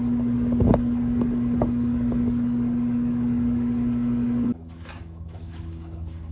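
Over-the-range microwave oven running, a steady electrical hum with a few light clicks about half a second in. The hum cuts off abruptly near the end, leaving a quieter kitchen background with faint taps.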